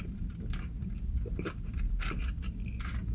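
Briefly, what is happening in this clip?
Chewing and biting into a paper-wrapped falafel pita, with scattered small clicks and crinkles from the paper wrap being handled.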